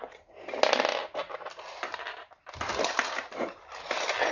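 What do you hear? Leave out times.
Small hard plastic toy parts clattering and clicking on a laminate floor as they are handled and pressed together, in two stretches.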